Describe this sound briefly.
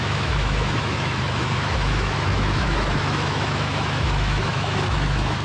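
River water rushing and splashing over a concrete causeway as a 4WD drives through it, a steady loud wash.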